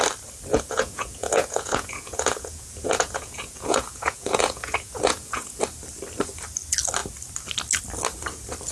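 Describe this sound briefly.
Close-miked eating of smoked pork spare ribs with a crisp outer crust: crunchy bites and wet chewing.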